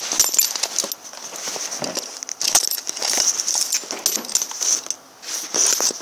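Handling noise from a phone held in the hand: irregular scraping, crackling and clicking of fingers against the phone near its microphone, loudest about half a second and three seconds in, over a steady high hiss.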